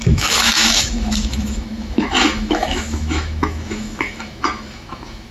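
A bite into crunchy toast spread with butter and strawberry jam, a loud crunch about half a second in, then chewing with a run of short, irregular crunches that thin out near the end.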